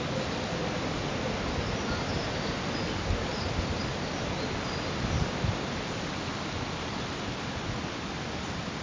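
Steady, even hiss of outdoor background noise at a pond's edge, with a few soft low bumps between about three and six seconds in.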